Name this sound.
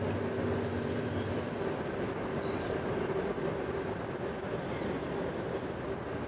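drone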